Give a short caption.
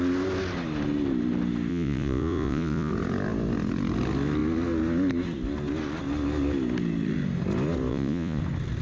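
Motocross bike engine heard from on board, its pitch climbing and falling back over and over as the throttle opens and shuts and the gears change.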